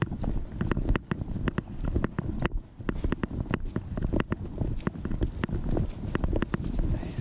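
Walking with a GoPro clipped to a backpack chest strap: the camera jolts with each step, giving a low rumbling handling noise and wind on the microphone, broken by frequent sharp clicks and knocks.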